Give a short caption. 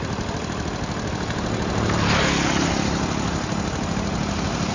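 Motorbikes passing on a road over a steady engine rumble.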